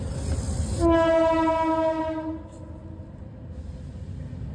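A loud horn blast: one steady note that starts suddenly about a second in, holds for about a second and a half, then fades away.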